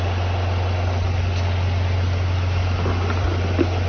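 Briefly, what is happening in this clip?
Steady low engine rumble of an idling vehicle.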